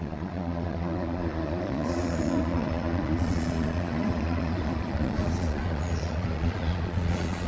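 WAG-9 electric freight locomotive and its covered hopper wagons rolling past, a steady rumble that grows louder about two seconds in. Intermittent high-pitched wheel screeches come and go over the rumble.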